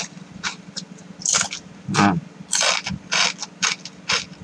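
Close-up crunching and chewing of hard-fried, thick-cut potato chips, a crisp crunch two or three times a second.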